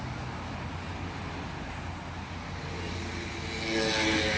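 Steady low hum of a running vehicle engine. About three seconds in, higher pitched tones join it and the sound grows louder.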